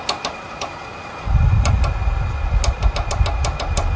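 Small tactile push-button on a Dr. Heater DR968 infrared space heater's bare control circuit board, clicking again and again as it is pressed to step the temperature setting up. Some presses are single and some come in quick runs. A low rumble joins about one and a half seconds in.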